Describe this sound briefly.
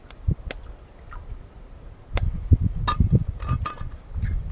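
Metal camp cookware clinking and tapping as a pot and cup are handled on a wood-burning camp stove.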